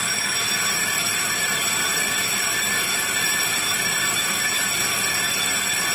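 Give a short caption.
Cast-iron brake disc being turned on a lathe, the cutting tool held against its spinning face. It makes a steady, high-pitched metallic squeal of several tones that holds without change.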